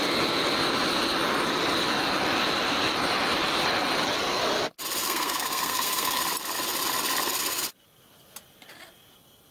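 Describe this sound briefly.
Gas blowtorch burning with a steady hiss as it heats brass bushes to soft-solder a drive key into them, in several stretches broken by short pauses.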